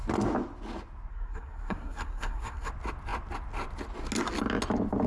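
Metal hand tools on a workbench: a sharp clack as locking pliers are set down, then a run of small clicks and scrapes as a screwdriver works a screw in a two-stroke reed valve cage, with a denser flurry of clicks near the end.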